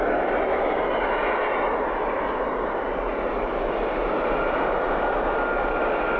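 Airbus A350-941's Rolls-Royce Trent XWB jet engines running loud, a steady dense rush of noise with a faint whining tone through it, dropping away just before the end.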